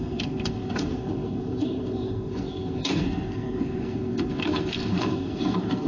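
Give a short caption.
Scattered clicks, taps and knocks of a screwdriver and metal and plastic parts against a bare steel car door as a power door-lock actuator and the inner door handle are fitted back in place.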